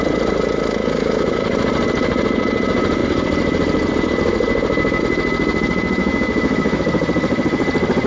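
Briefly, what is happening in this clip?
Kamov coaxial-rotor helicopter hovering with a load on its sling line, rotors and turbine engines running steadily, with a constant high whine over the dense rotor noise.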